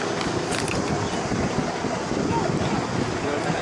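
Steady outdoor noise on an open tour boat: wind and a running boat engine, with faint voices in the background and a short click just under a second in.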